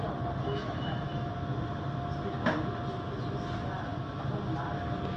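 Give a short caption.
Electric commuter train running, heard from inside the car.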